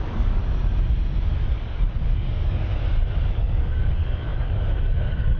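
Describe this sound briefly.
Boeing 727-200's three Pratt & Whitney JT8D turbofan engines on a landing approach and pass.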